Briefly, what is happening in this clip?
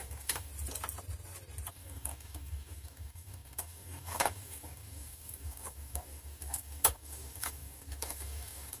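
Scattered clicks, taps and rustles of hands handling cables, connectors and a power-supply brick on the opened plastic case of a point-of-sale touch-screen computer, over a steady low hum.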